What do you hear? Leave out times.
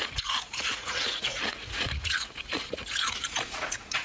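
Fluffy freezer frost crunching and crackling: a dense, irregular run of small crisp crunches.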